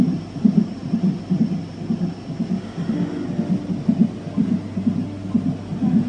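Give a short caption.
Fetal heartbeat played through a Huntleigh Sonicaid CTG monitor's Doppler speaker.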